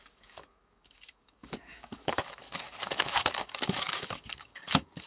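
Foil booster packs of trading cards crinkling and clattering as a stack is pulled out of a cardboard display box and set down, a quick irregular run of crinkles and taps starting about one and a half seconds in, with one sharper tap near the end.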